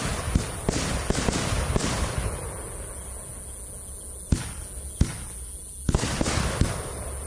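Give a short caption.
Zapał IC25-64-2 25 mm compound fireworks cake firing shot after shot.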